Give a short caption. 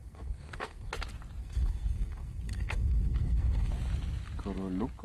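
Gusty wind buffeting the microphone: a low rumble that swells and fades several times. Scattered small clicks and rustles come from hands tying a fishing line rig.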